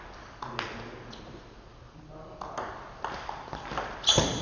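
Table tennis ball clicking off the table and paddles, a few isolated taps at first, then a quicker irregular rally. About four seconds in comes the loudest pair of hits, a hard stroke.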